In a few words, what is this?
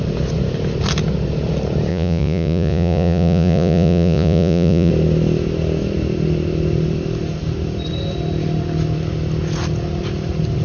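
engine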